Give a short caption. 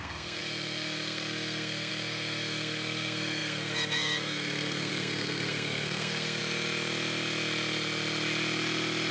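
Iseki compact tractor's diesel engine running steadily under load while its rear rotary tiller works the soil into ridges.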